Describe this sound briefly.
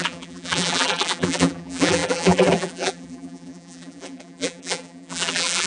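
Plastic food packaging crinkling in several bursts as bags are rummaged through and pulled out of a freezer drawer.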